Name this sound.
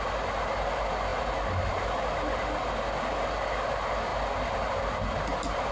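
computer mouse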